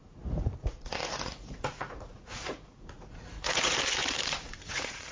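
A Crystal Visions tarot deck being shuffled by hand: scattered rustles of cards, with one dense, fast run of card flicks about four seconds in.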